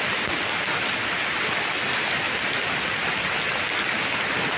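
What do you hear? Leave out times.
Heavy rain falling steadily, a dense even hiss.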